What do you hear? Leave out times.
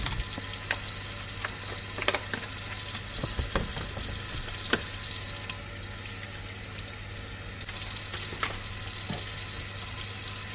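Kitchen tap running into a stainless steel sink as strawberries are rinsed under it.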